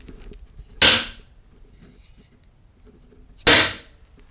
Sound effects > Objects / House appliances
Ruler hit2
Wooden ruler hitting wooden chair.
hit, ruler, smack, wood, wooden